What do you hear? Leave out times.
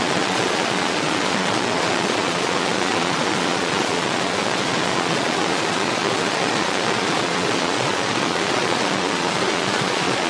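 Steady rush of flowing river water, an even noise with no breaks or changes in level.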